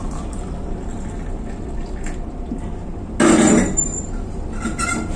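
A metal saucepan of hot water is lifted off a gas stove's burner grate with a sudden clatter about three and a half seconds in, followed by a few light ringing clinks.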